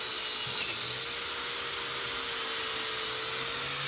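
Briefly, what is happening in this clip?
Handheld power tool running steadily, its motor pitch wavering slightly as the load changes.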